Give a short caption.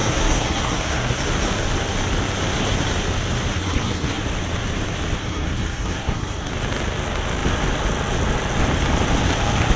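Cagiva Navigator motorcycle's V-twin engine running at road speed, heard from on board with the rush of travel.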